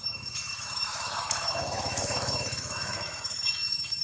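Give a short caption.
Insects singing in a steady, high-pitched drone, with stretches of soft, indistinct background noise rising and falling beneath it.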